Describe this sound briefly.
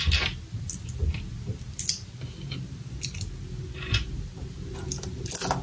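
Small plastic building bricks clicking and rattling on a desk as pieces are picked out of a loose pile and pressed together.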